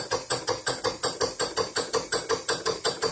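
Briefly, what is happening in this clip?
PM Research No. 3 model steam engine running steadily.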